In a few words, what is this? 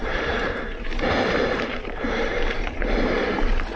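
breathing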